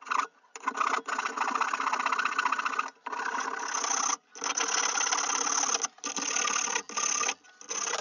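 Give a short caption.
Sandpaper rubbing by hand on a black cherry wood piece clamped in a vise: quick, irregular back-and-forth strokes with short pauses.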